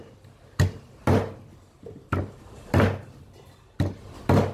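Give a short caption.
A heavy knife chopping through snake meat and bone on a cutting board: about ten sharp chops, unevenly spaced.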